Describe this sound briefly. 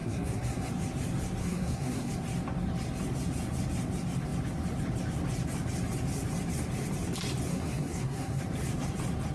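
Wax crayon rubbed in repeated strokes across a sheet of paper backed by a whiteboard, colouring in a stripe.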